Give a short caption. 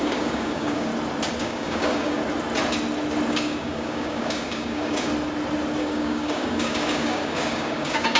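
MIC 80 bar straightening machine running with a steel bar passing through it: a steady machine hum with frequent metallic knocks and rattles.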